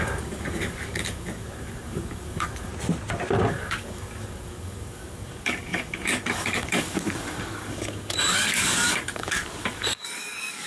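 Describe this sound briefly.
Cordless driver unscrewing the worm-drive clamp ring at the base of a VacuFlush toilet, with irregular clicking and metal clatter as the band is loosened and handled.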